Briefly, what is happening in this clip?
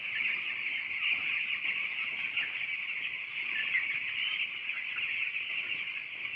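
A large flock of broiler chicks peeping continuously, a dense, steady chorus of high cheeps.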